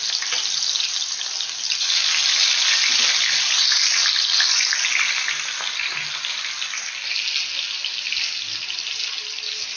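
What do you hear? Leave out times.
Marinated fish pieces deep-frying in hot oil in a kadhai.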